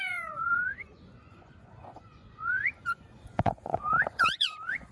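Indian ringneck parrot calling and whistling: a falling call at the start, then a series of short rising whistles. Around the middle come a few close knocks, loud and sharp.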